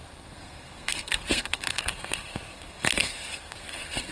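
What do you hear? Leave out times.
Handling noise from a handheld camera being turned around.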